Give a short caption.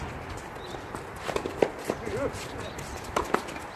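Tennis rally on a hard court.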